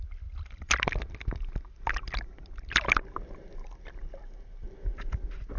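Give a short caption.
Underwater sound picked up by a camera held just below the surface.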